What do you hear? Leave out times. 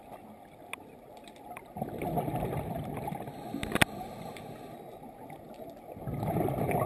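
Scuba diver breathing through a regulator underwater.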